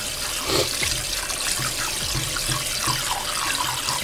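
Kitchen tap running a steady stream of water into a stainless steel bowl of rice, filling it for another rinse of the sushi rice.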